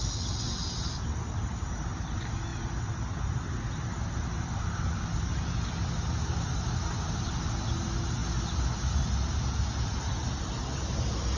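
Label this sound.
insects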